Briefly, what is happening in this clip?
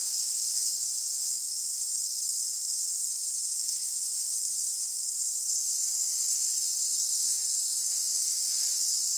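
A steady, high-pitched insect chorus buzzing without a break.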